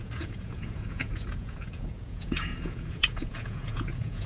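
Small clicks and crinkles of fingers rummaging in a fast-food carton of curly fries, with one sharper click about three seconds in, over a low steady rumble.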